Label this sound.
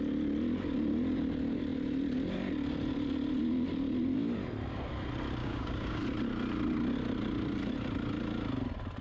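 dirt bike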